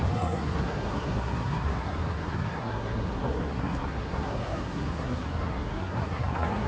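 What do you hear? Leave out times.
Steady outdoor street ambience with traffic running.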